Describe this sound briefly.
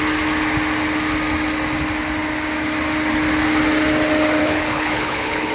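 Car engine idling steadily with a constant hiss and a fast, even light ticking, running normally after a radiator replacement for overheating.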